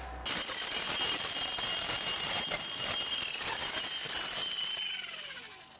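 Handheld power grinder running against a firebrick, shaping a brick for a pizza-oven archway, with a steady high whine. About five seconds in it is switched off and spins down, its pitch falling as it fades.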